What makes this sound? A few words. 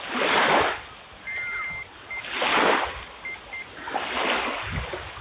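waves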